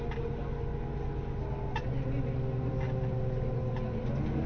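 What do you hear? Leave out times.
Mercedes-Benz Citaro city bus's diesel engine pulling and building up speed.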